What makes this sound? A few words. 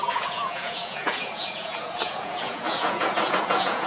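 bird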